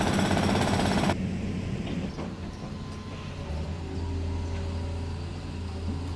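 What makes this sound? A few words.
jackhammer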